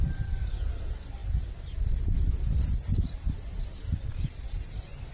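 Wind buffeting the microphone with an uneven low rumble, and faint bird calls, including a short high chirp sweeping downward about two and a half seconds in.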